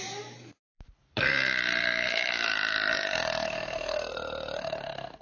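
A woman's long, loud deliberate burp, drawn out for about four seconds and fading toward the end.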